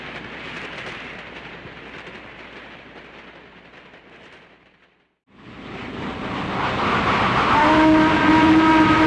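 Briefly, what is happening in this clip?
Dubbed sound of a 2-8-8-4 EM-1 steam locomotive running.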